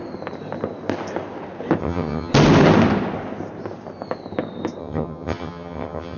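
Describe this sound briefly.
Fireworks going off.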